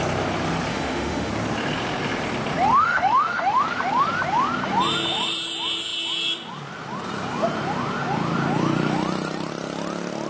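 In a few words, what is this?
siren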